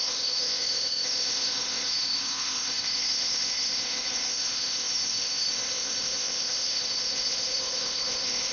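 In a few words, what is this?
CNC router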